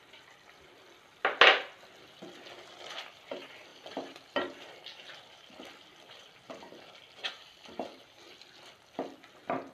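Slotted wooden spatula stirring chicken and freshly added ground pepper masala in a stainless steel pan: irregular scraping strokes against the pan, starting about a second in, the loudest near the start and near the end.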